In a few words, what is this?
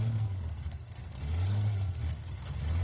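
car engine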